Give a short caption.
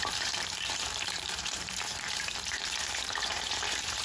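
Batter-coated mushroom and capsicum pieces deep-frying in hot oil in a steel kadai over a low flame: a steady crackling sizzle of many tiny pops.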